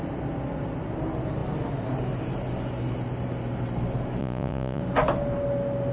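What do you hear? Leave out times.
Kobelco SK200-8 excavator's diesel engine and hydraulics running steadily under load while it digs and lifts sand, heard from inside the cab.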